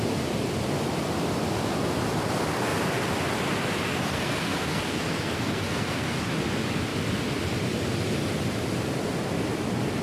Soundscapes > Nature
Ambiance Ocean Ribeira Grande Loop Stereo 01
Ocean - Close/Medium Recording - Loop Recorded at Ribeira Grande, São Miguel. Gear: Sony PCM D100.
ambience, azores, coastal, environmental, fieldrecording, foam, loop, natural, nature, ocean, portugal, relaxation, saomiguel, sea, seaside, shore, soundscape, stereo, surf, water, waves